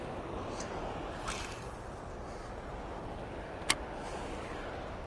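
Steady outdoor background noise with a few faint clicks and one sharp click a little past three and a half seconds in, from handling a fishing rod and reel.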